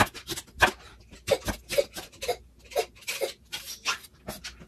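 Chef's knife chopping bell peppers on a wooden cutting board: irregular sharp knocks of the blade striking the board, about two to three a second.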